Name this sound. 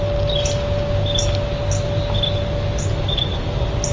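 insects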